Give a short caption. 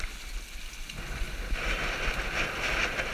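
Mountain bike rolling fast down a dry dirt trail: frequent knocks and rattles as it goes over bumps.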